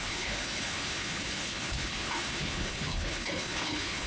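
Chopped steak sizzling in a frying pan on a gas burner while a spatula stirs and breaks it up, with several short scrapes and taps of the utensil against the pan in the last two seconds.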